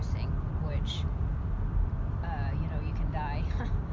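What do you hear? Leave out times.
Steady low rumble of a car's engine and road noise heard inside the cabin.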